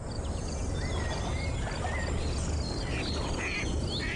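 Outdoor bird ambience: assorted short whistled calls, joined in the second half by harsher raspy calls about once a second, over a steady low background rumble.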